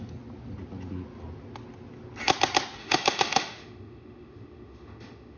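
Plastic toy gel blaster rifle clicking: one sharp click at the start, then two quick bursts of rapid, sharp clicks about two and a half seconds in, roughly eight clicks in all.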